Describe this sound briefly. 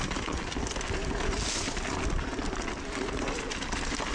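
Specialized Turbo Levo electric mountain bike ridden along a dirt trail: tyres rolling over dirt and roots, with the bike clattering and rattling constantly and wind rumbling on the helmet camera.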